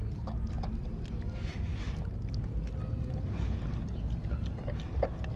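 Doberman chewing and crunching a raw meat meal from a glass dish, with short crunching bursts and a sharp click about five seconds in, over a steady low rumble.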